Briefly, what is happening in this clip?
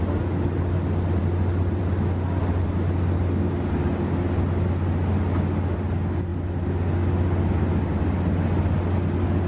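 The Lake Express high-speed catamaran ferry's diesel engines running with a steady low drone, mixed with the rush of water churned up at the stern as it prepares to pull away from the dock.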